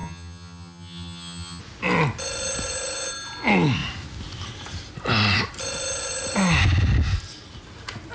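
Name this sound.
telephone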